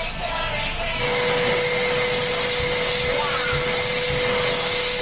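A small motor starts abruptly about a second in and runs with a steady hiss and a steady whine.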